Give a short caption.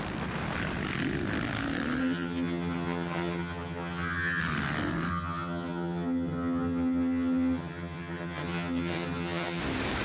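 MX2 motocross bike engine revving up and falling back again and again as the bike is ridden hard around a dirt track. Wind rushes over the helmet-mounted camera.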